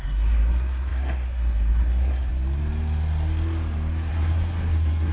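Lada Niva engine running steadily under load while driving off-road, its pitch rising a little about halfway through as it picks up revs, then holding.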